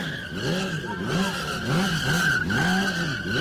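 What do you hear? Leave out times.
BMW sport bike doing a burnout drift.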